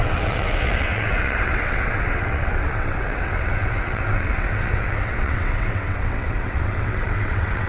中山區大佳里, Taipei City - aircraft noise
Landing and takeoff of aircraft noise, Traffic Sound, Aircraft flying through, Binaural recordings, ( Keep the volume slightly larger opening )Zoom H4n+ Soundman OKM II